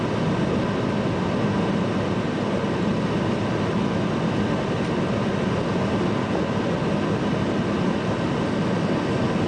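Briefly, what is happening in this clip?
Steady rushing noise inside the flight deck of a Boeing 757-200ER on final approach. It is a constant blend of airflow and engine noise, with a couple of faint steady tones above the rush.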